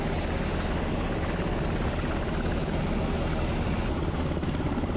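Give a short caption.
US Navy MH-60 Seahawk helicopter running on a carrier deck, its turbines and main rotor giving a loud, steady low thrum under a rushing hiss.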